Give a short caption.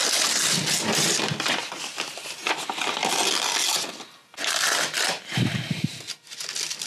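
Paper template being torn and pulled off a board studded with nails, ripping and crinkling in irregular bursts.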